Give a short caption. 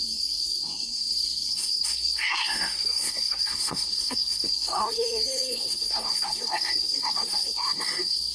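A steady, high-pitched chorus of tropical forest insects that runs without a break, with faint voices heard now and then.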